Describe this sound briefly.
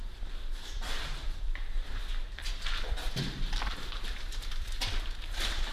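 Footsteps on a debris-strewn floor: irregular steps, scuffs and crunches. Under them runs a steady low rumble from a handheld camera being carried.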